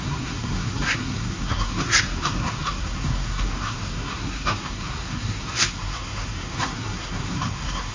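Fountain pen nib writing on 80 g paper: faint, scattered scratches of short pen strokes.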